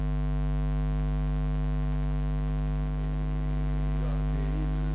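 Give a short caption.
Loud, steady electrical mains hum from a microphone and sound-system chain, a buzz with many evenly spaced overtones.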